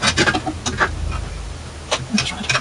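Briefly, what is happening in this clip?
Metal cabinet parts and chassis of an RF signal generator being handled and fitted together: scattered clicks and taps with a few short scrapes.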